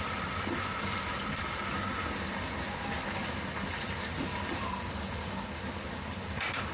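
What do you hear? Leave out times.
Eggplant simmering in oyster-sauce liquid in a frying pan, a steady bubbling sizzle.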